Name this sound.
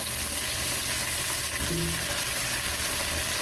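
frying vegetables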